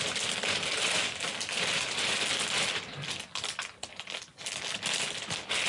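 Thin clear plastic bag crinkling as hands pull and work a plush toy out of it. The crinkling thins out a little past halfway through, then picks up again near the end.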